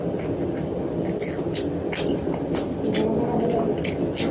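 Close-up eating sounds: chewing a mouthful of fried rice, with scattered wet mouth clicks, more of them in the second half, while fingers squish and mix rice on a banana leaf.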